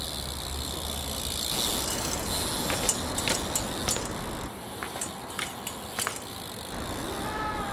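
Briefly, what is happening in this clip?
BMX bike being ridden on pavement: a steady rolling rush of tyres with a dozen or so sharp knocks and clacks from the frame and wheels striking obstacles and landing, under the general noise of a city street.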